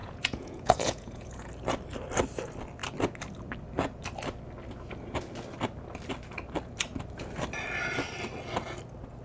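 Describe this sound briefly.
Close-miked mouth sounds of eating instant ramen noodles.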